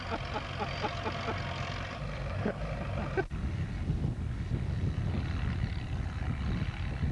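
Antique farm tractor engines running with a steady low rumble. The sound breaks off abruptly about three and a half seconds in and the rumble carries on.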